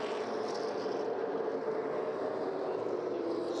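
Super late model stock cars' V8 engines running at racing speed around the track, a steady drone of several engines at once.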